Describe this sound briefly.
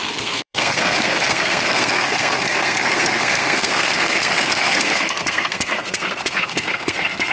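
Single-cylinder stationary diesel engine running steadily, belt-driving a centrifugal irrigation pump, with water gushing loudly from the pump's outlet pipe.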